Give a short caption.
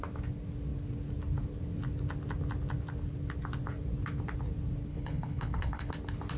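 Buttons on the 24-key remote of an RGB LED strip controller being pressed over and over.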